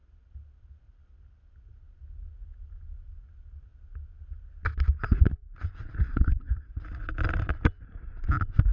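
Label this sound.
camera handling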